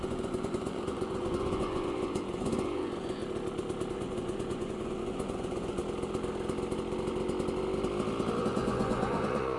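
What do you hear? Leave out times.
Dirt bike engines running: a Yamaha dirt bike idling.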